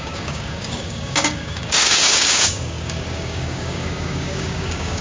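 A short, loud hissing blast of spray lasting under a second, about one and a half seconds in, just after a light clink. A steady low hum runs underneath.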